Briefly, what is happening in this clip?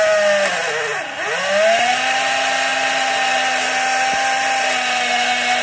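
Small electric motor driving the gearbox of a 1/35 Sherman tank model converted to radio control, running with a steady whine.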